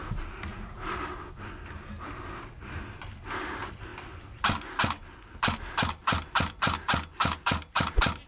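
Heavy breathing through a costume mask, a short hiss roughly every second. About four and a half seconds in, an airsoft rifle fires two shots, then a rapid string of about a dozen sharp single shots at roughly five a second.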